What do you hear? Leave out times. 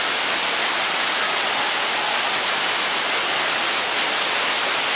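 Water from a simulated flash-flood display pouring down an artificial rock cliff and splashing into the pool below: a steady, unbroken rushing hiss.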